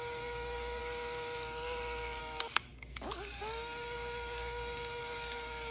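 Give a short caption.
Panasonic RQ-SX50 Walkman's tape-transport motor whining as it fast-winds the cassette.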